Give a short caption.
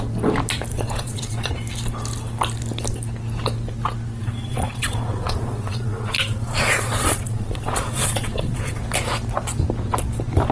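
Close-miked chewing of mouthfuls of butter chicken curry and rice eaten by hand: wet mouth sounds, bites and occasional crunches throughout, over a steady low hum.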